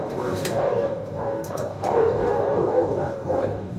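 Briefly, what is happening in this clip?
Dogs in a shelter kennel block barking again and again, sharp barks coming throughout over a steady background of more barking and yipping.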